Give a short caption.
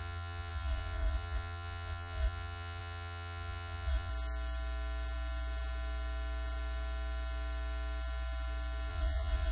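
Steady electrical hum and buzz, made of many fixed tones: a strong low hum with a high whine on top.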